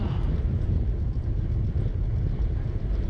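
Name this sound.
wind noise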